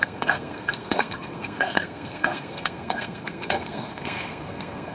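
Metal ladle stirring a cooking pot, clinking sharply against the pot about once every half second to second, about eight times, stopping about three and a half seconds in.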